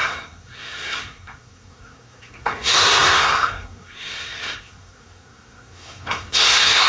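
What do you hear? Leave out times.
A man breathing hard with the effort of each rep of a dumbbell chest exercise.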